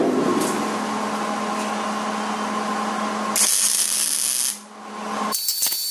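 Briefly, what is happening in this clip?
MIG welder laying welds on sheet steel.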